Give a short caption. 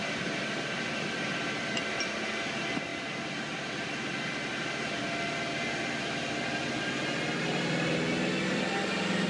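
2012 Subaru WRX STI's turbocharged 2.5-litre flat-four running steadily on a chassis dyno.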